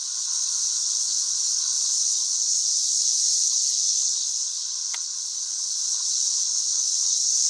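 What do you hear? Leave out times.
Dense chorus of 13-year periodical cicadas.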